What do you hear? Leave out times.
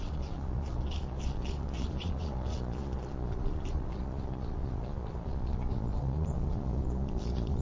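Wild cottontail rabbit chewing apple peelings close to the microphone.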